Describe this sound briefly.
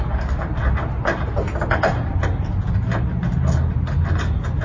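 Scattered light clicks and taps of small parts being handled as screws and the cheek block are fitted by hand at the keyboard end of a grand piano.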